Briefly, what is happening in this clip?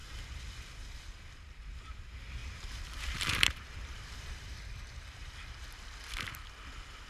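Wind buffeting the action camera's microphone in gusty low rumbles, over the hiss of a kiteboard cutting through choppy water and spray.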